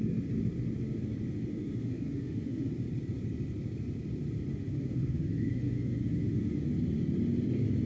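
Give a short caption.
CFMoto NK motorcycle engine running while riding at low speed, its pitch rising in short pulls several times as the throttle is opened.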